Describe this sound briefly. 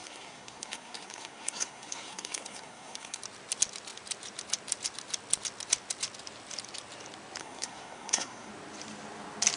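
Plastic Lego Technic parts clicking and rattling as a truck chassis is handled and its parts moved by hand: irregular small clicks throughout.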